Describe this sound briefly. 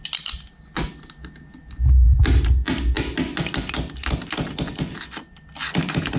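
Quick runs of light metallic clicks and rattles as a jet ski piston and its wrist pin are handled on a steel workbench.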